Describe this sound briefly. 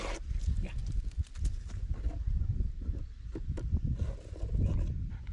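A small dog sniffing and panting right at the microphone.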